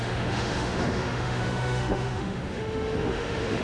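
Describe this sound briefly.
Wind rushing over the microphone and tyre rumble from a bicycle riding fast downhill, loud and steady.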